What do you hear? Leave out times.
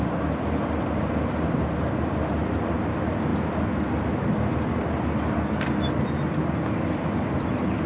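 Airbus H145 helicopter on the ground with its five-bladed main rotor turning slowly: a steady turbine whine over a constant rushing noise.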